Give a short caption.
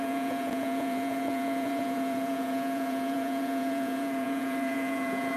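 Makita 18V brushless 2-gallon wet/dry vac with dust extractor running on its speed setting 2.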